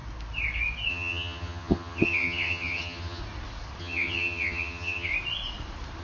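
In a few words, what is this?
bird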